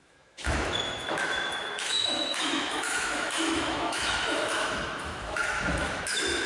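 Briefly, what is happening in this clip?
Ping pong rally: the ball knocks and pings off bats and table in a large hall.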